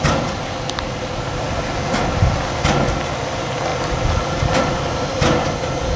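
Nickel Plate 765, a 2-8-4 Berkshire steam locomotive, moving slowly with soft exhaust chuffs about once a second over a steady background hum. Wind rumbles on the microphone.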